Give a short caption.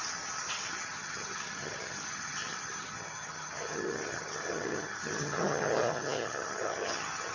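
Tap water running steadily into a ceramic washbasin, turned on as the sound begins, with hair being washed under the stream.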